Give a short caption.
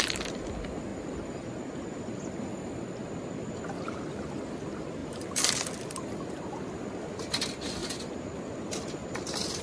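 Shallow river water running steadily over stones, broken by splashes and the clack of rocks as river stones are tossed aside and sifted by hand.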